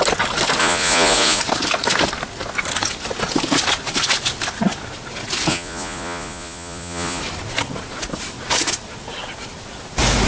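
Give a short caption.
Scattered, irregular clicks, taps and light metal clinks of metal brake lines and their fittings being handled and moved around the proportioning valve.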